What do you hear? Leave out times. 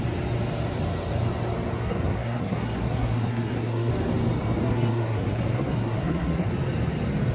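Amtrak Northeast Regional passenger cars rolling past at speed: a steady low rumble of steel wheels on rail, mixed with the hiss of pouring rain.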